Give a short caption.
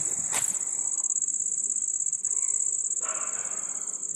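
Crickets trilling: one steady, high, rapidly pulsing trill, with a few faint clicks over it.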